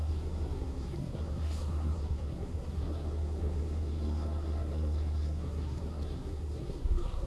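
Steady low wind rumble buffeting a handheld voice recorder's microphone.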